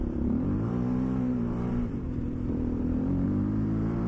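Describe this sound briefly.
Yamaha Raptor 700R quad's single-cylinder four-stroke engine accelerating under way, its pitch climbing and dropping back several times as it shifts up through the gears.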